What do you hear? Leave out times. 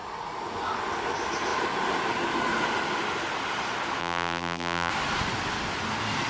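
Freight train of two-tier car-carrier wagons running through the station.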